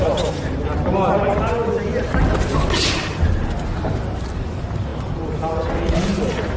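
Boxing gloves thudding as punches land, with three or so sharp impacts standing out, one just after the start, one about two seconds in and one near the end, over indistinct voices calling out around the ring.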